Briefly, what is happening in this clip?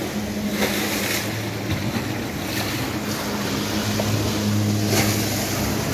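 Sea waves washing over a rocky shore, with wind buffeting the microphone and a steady low engine hum underneath.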